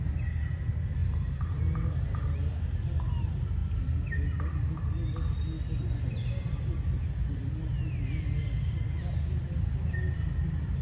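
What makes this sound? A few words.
insects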